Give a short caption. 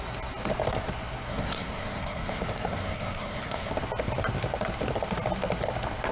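Typing on a computer keyboard.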